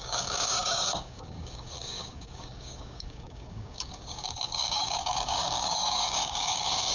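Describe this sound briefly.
Block of dry floral foam scraping as it is pushed and slid by hand: two longer stretches of rough scraping hiss, with a few sharp clicks between them.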